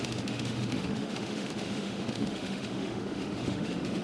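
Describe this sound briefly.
Heavy rain hitting a car's windshield and body, heard from inside the moving car, over a steady low hum of the car running on the wet road. A few sharp single taps stand out.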